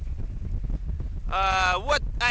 You're wellcome! First field-record on Sakhalin island. Udzhin Flow and ISAI.